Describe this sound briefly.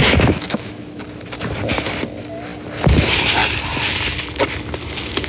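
Handling noise from a paperback book and the phone filming it.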